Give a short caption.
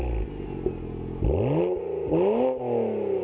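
BMW 335i's turbocharged 3.0-litre straight-six, breathing through stock catalytic converters and an AC Schnitzer rear silencer, revved while parked. It idles steadily.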